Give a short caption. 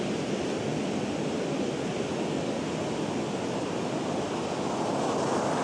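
Ocean surf.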